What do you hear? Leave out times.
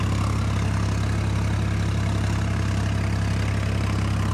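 Tractor's diesel engine running steadily with a constant low hum while pulling a seed planter through tilled soil, heard close up from the seat.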